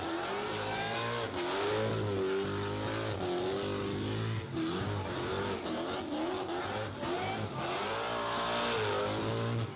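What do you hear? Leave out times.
A car doing a burnout: the engine is held at high revs, its pitch swinging up and down constantly, over the steady noise of the spinning tyres.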